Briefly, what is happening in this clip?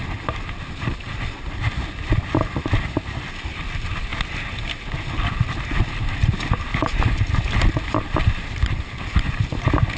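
Ellsworth Evolve mountain bike riding over a rocky trail: tyres rumbling over dirt and stones, with frequent irregular knocks and rattles as the wheels hit rocks.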